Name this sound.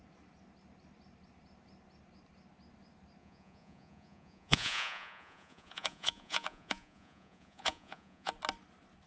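rifle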